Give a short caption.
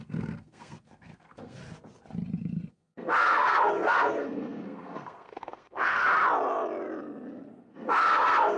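Animal calls from more than one animal in turn.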